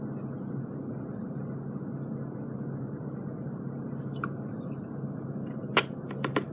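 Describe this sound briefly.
Steady low hum of an AeroGarden hydroponic unit's running air pump.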